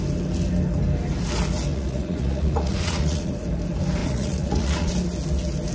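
Hands squishing and kneading a sticky, damp spinach and gram-flour mixture in a glass bowl: faint, irregular wet squelches over a low steady hum.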